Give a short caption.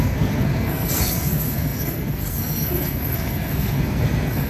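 Covered freight wagons of a goods train rolling past fast and close: a steady, loud rumble of steel wheels on rail, with thin high wheel squeals coming and going.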